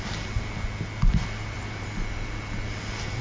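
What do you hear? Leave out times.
Pen stylus tapping and clicking on a writing tablet during handwriting: a handful of short, soft taps, several in quick pairs, over a steady faint hum.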